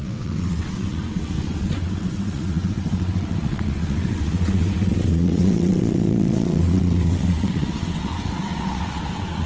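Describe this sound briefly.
Road traffic, mainly motorcycles and scooters, passing one after another. The engines swell and fade as each goes by.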